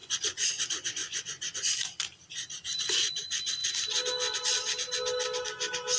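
Crayon rubbing on drawing paper in quick back-and-forth colouring strokes, a faint, fast, even scratching.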